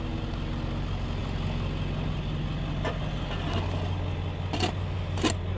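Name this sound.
truck engine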